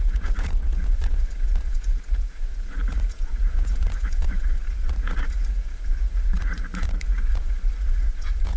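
Wind rushing over a helmet-mounted action camera's microphone during a fast mountain-bike descent, a steady low rumble, with frequent knocks and rattles from the bike and tyres bouncing over a rough dirt and rock trail.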